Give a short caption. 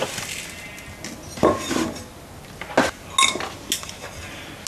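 Powdered laundry detergent poured from a cardboard box into a glass canister.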